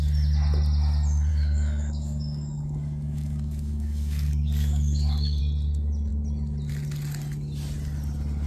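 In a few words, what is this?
bird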